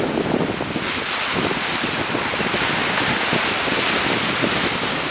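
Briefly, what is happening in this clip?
Wind buffeting the microphone over the wash of small waves breaking against a stone breakwater.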